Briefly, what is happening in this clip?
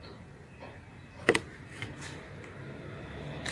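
Hands handling dry organic scraps and plastic tubs.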